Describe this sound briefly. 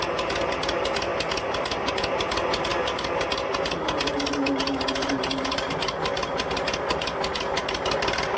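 1960 Oliver OC-46 crawler loader's engine running with a rapid, even clatter.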